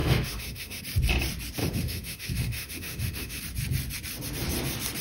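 Red wax crayon scribbling back and forth on paper, colouring in a stripe: a faint, scratchy rubbing in repeated strokes, roughly two a second.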